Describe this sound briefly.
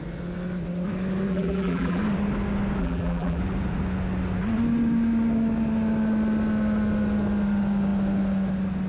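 Suzuki Bandit 1200's air/oil-cooled inline-four engine running under way, with wind rushing past.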